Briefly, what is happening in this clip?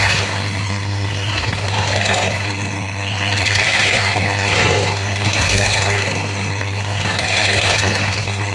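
Sewing machine stitching embroidery in a wooden hoop.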